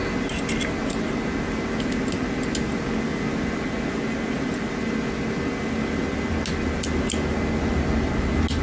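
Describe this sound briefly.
A dimple lock pick working the pin-in-pin stacks of a Kenaurd Mul-T-Lock-style mortise cylinder under tension, giving faint, scattered metallic clicks and small scrapes.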